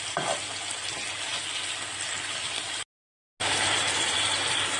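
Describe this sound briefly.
Diced potatoes and cherry tomatoes sizzling in oil in a metal pan while a wooden spoon stirs them, knocking against the pan a few times.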